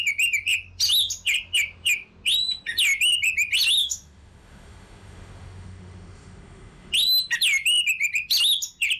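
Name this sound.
thrush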